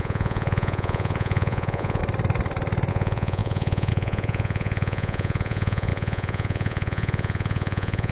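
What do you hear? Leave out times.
The motor of a long wooden river boat running steadily under way, a constant drone mixed with water and wind noise.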